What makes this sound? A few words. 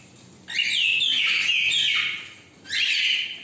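cockatiel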